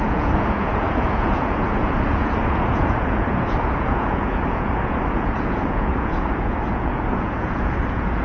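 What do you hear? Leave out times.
City street ambience.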